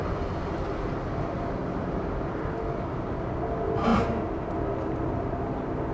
Berlin: Vermessungspunkt Maybachufer / Bürknerstraße - Klangvermessung Kreuzkölln ::: 13.02.2011 ::: 18:03
Berlin, Germany, 13 February 2011, 18:03